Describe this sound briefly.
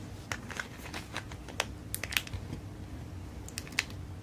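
Small watchmaking tools and parts being handled.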